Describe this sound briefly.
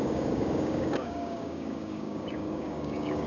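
A vehicle engine running and building up as the vehicle drives along a road, heard from on board.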